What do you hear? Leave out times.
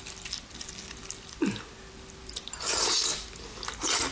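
Close-up eating sounds of a person biting into and chewing braised pork knuckle. There are irregular sharp bites and mouth sounds throughout.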